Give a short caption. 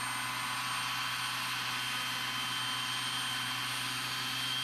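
Giant-scale radio-controlled Eurocopter EC135 model helicopter running steadily, a high whine over a low rotor hum, as it hovers low and settles onto its skids.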